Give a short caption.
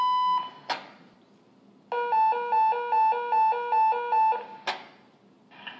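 Fire department dispatch alert tones over a loudspeaker.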